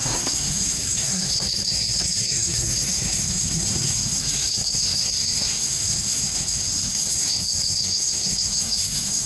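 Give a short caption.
Insect chorus.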